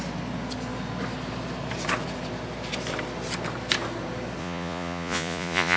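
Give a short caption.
Stiff kraft paper rustling and crinkling in short bursts as a rolled crepe is wrapped in a paper cone, over a steady hum.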